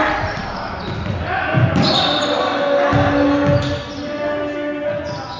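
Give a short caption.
Game sound from a basketball gym: a basketball bouncing on the hardwood floor as it is dribbled.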